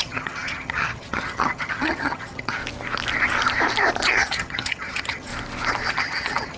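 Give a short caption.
Chihuahua gnawing a dried, crispy duck knee-joint chew.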